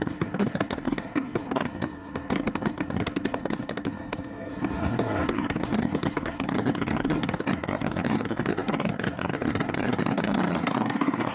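Fireworks display: a dense, continuous run of rapid crackling bangs from exploding shells, growing louder and denser about four seconds in.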